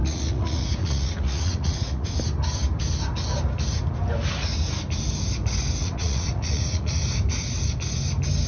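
Aerosol spray-paint can hissing as paint is sprayed, the hiss cut by many quick short breaks and one longer pause about four seconds in.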